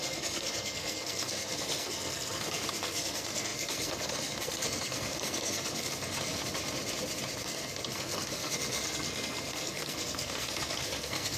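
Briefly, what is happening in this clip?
Narrow-gauge steam locomotive heard from its cab.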